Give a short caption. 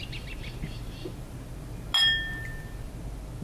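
Thin, crisp sesame tuiles cracking and crunching as they are snapped apart by hand.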